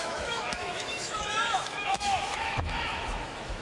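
Boxing gloves landing punches in a few dull thuds, the clearest about two and three seconds in, over arena crowd noise with shouting voices.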